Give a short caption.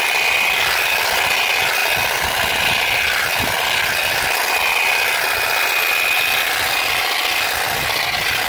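Parkside PGSA 4 A1 4-volt cordless grass shear running with its grass-cutting blade, trimming through grass: a steady high-pitched motor whine with the rattle of the reciprocating blade.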